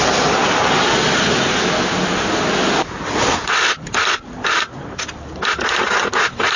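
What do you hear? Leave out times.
Small hammer tapping quickly and irregularly on a Tonka toy truck's thin pressed-steel cab held against a steel bench vise, beating the metal back into shape.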